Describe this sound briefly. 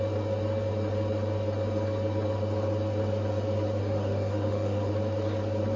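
Emco Compact 8 lathe running with no load, its single-phase motor and spindle drive giving a steady hum.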